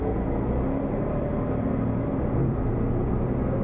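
Cummins ISL9 inline-six diesel engine and Allison B400R transmission of a 2015 Gillig Low Floor transit bus, running steadily as the bus drives along.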